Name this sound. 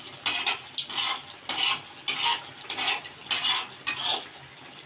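spatula and wok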